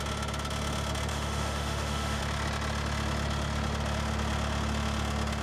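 Case 1825B skid-steer loader's engine running steadily at a constant speed as the hydraulics raise the lift arms.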